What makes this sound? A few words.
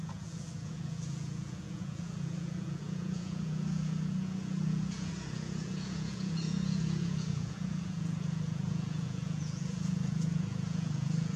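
vehicle engine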